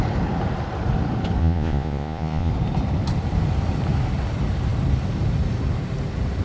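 Gusty wind buffeting the microphone: an uneven low rumble that comes and goes in gusts.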